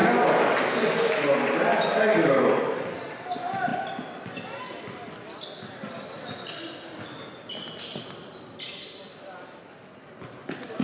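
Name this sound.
basketball game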